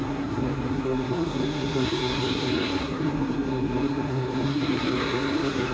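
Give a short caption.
Wood lathe running steadily with a constant hum while a skew chisel cuts a spinning juniper spindle.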